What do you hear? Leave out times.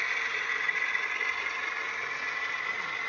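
Model train running past on the layout: the diesel locomotives' engine sound with the rumble of wheels on the track.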